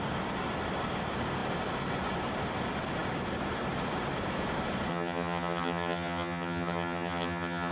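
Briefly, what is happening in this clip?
Helicopter engine and rotor noise heard inside the cabin in flight: a loud, steady drone with a faint thin high whine running through it.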